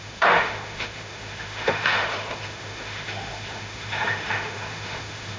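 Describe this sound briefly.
Clatter and knocks of objects being handled.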